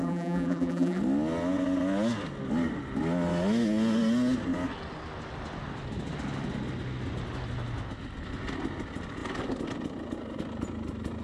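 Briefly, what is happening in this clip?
Husqvarna enduro dirt bike engine heard from on board, revving up and down as the throttle opens and closes on a trail ride.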